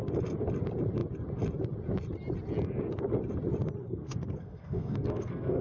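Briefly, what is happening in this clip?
Wind buffeting the microphone: a continuous uneven low rumble, with scattered light clicks throughout.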